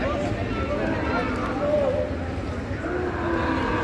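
Indistinct voices of people on the street over a steady low rumble of traffic.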